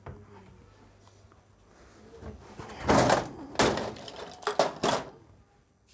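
Audio equipment being handled and moved on a wooden desk: a series of short knocks and scuffing thuds starting about two and a half seconds in, after a faint low hum that fades out.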